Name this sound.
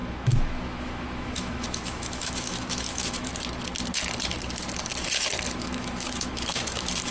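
card wrapper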